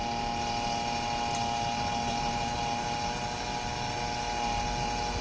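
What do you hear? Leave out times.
Model chairlift's small electric drive running, a steady hum made of several fixed whining tones as it pulls the cable and chairs around.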